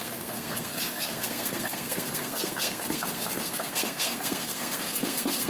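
Bullmastiff scratching at its neck with a hind leg: faint, quick rasping strokes of claws through fur, with a few louder short knocks near the end.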